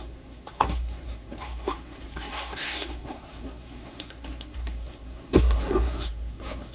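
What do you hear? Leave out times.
A cardboard shipping case being cut open and unpacked: packing tape and cardboard scraping and tearing, flaps rustling, and card boxes being slid out and set down.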